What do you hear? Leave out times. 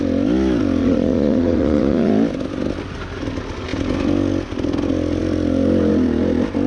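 KTM EXC 250 enduro dirt bike engine under way, its revs climbing and falling again and again as the throttle is worked, with a few short drops where the throttle is shut.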